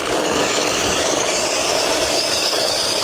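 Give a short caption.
Small electric drive motors and gears of a toy remote-control kart (Mario Kart 8 Anti-Gravity RC Racer) whining as it drives on concrete. The whine rises in pitch several times as it speeds up.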